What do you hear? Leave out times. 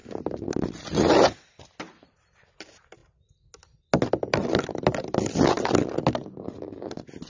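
Floorball shots: a plastic stick blade drags and flicks a floorball across a wooden board, over and over.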